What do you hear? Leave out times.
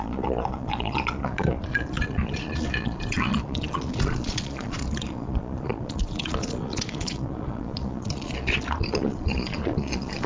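A person eating.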